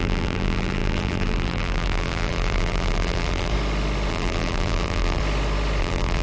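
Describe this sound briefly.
Bobcat MT55 mini track loader's diesel engine idling steadily.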